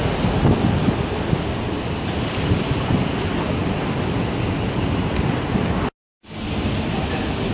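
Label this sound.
wind noise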